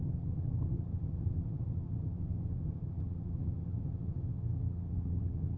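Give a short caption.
RAM 3500 pickup with the 6.4 HEMI V8 driving slowly on a snow-covered road, heard from inside the cab.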